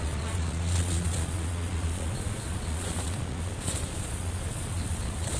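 Insects buzzing in a field, with the high buzz swelling briefly now and then, over a low steady rumble.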